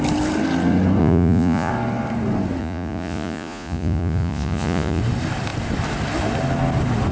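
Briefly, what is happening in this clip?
Outboard motor of a small speedboat running hard, its pitch swinging up and down as the boat turns and passes, over the rush of water and spray.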